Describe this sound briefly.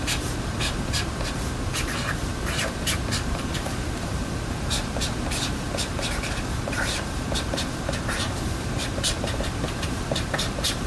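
Pen writing on a paper tanabata wish strip (tanzaku): faint, quick scratching strokes in short runs with pauses between them.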